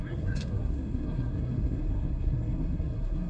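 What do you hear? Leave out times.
Engine running at a steady drone, with two constant hum tones over a low rumble. Short patches of faint voices come through it a few times.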